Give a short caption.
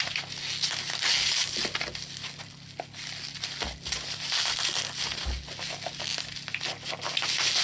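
Plastic bubble wrap crinkling and rustling in irregular bursts, with scattered small clicks, as it is cut with scissors and pulled off a small package by hand.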